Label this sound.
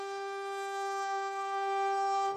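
train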